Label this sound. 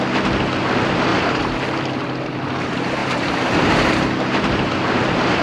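ocean waves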